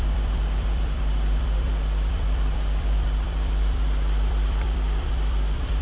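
A steady low electrical hum with even hiss over it, the background noise of the recording. It holds constant throughout, with no other sound.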